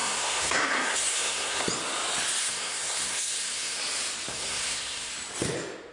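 Pneumatic pop-rivet gun hissing steadily with escaping air while it sets a 3/16 rivet, with a few sharp clicks; the hiss fades away near the end.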